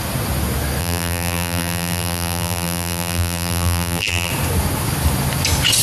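Young macaques squealing as they tussle: one short, sharp squeak about two-thirds in, then a burst of shrill screams near the end, over a steady low background rumble.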